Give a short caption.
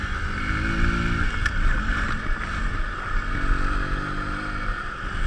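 Single-cylinder dual-sport motorcycle engine ridden hard on a dirt track, its pitch climbing again and again as the rider opens the throttle and shifts, over steady wind hiss.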